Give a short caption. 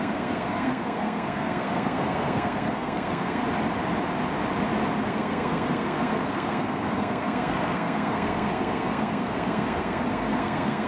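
SEPTA Silverliner IV electric railcar standing at the platform with its onboard equipment running: a loud, steady hum with a few held tones that does not change.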